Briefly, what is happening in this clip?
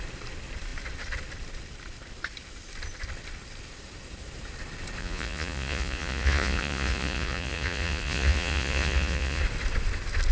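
Mountain bike riding fast down a loose gravel singletrack: tyres crunching over stones and the bike rattling on the rough ground, under a continuous low rumble.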